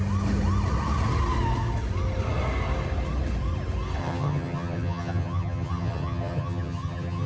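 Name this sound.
police siren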